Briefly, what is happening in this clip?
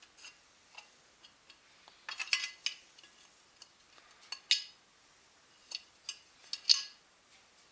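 Scattered metallic clinks and knocks of an old outboard motor's carburetor air box and hand tools being handled as the box is taken off.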